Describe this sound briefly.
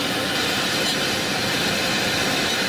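Double-head CNC router spindles cutting a relief pattern into a board: a steady hiss of cutting with a few steady spindle tones held through.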